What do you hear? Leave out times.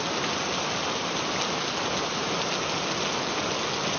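Steady rain falling: an even hiss of countless drops with small individual patters scattered through it, holding the same level throughout.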